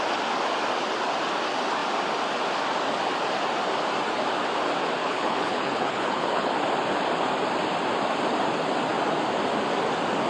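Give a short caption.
The Vydra, a rocky mountain river, rushing steadily over boulders and rapids.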